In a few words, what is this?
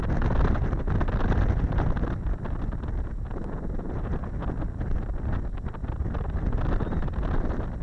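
rocket motor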